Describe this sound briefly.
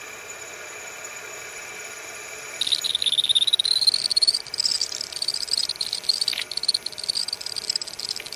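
Drill press running with a stepped cobalt bit drilling into half-inch AR500 hardened steel plate.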